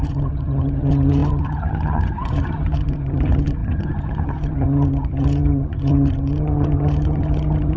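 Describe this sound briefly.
Car engine driven hard on a loose dirt track.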